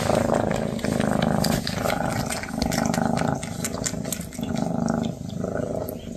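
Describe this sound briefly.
Maine Coon cat purring close to the microphone, a steady low rumble swelling and fading in slow waves, with small clicks over it.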